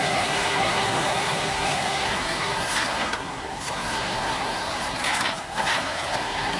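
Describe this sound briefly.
Mitsubishi Pajero engine running under throttle as the stuck SUV tries to pull out of mud, its wheels spinning. The steady engine noise dips briefly a few times.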